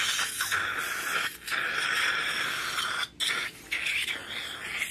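Dental water spray and suction hissing as the patient's mouth is rinsed during a tooth extraction, broken by a few brief gaps.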